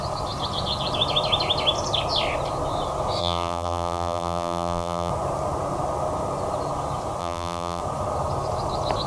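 A songbird singing a phrase of quick repeated notes that fall in pitch and end in a short flourish, once near the start and again near the end, over a steady rushing background noise.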